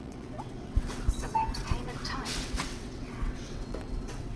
Soundscapes > Nature
Atmos Self-Service Checkout Coles Australia
Atmos Self Service Checkout Coles Australia Zoom H1n
Atmos, Australia, Checkout, Coles, Supermarket